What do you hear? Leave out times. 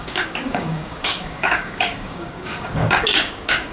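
Pliers clicking and scraping on a lead-acid battery's terminal clamp.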